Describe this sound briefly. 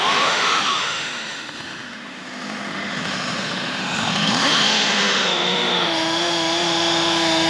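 Husqvarna 560 XP two-stroke chainsaw revving up and down.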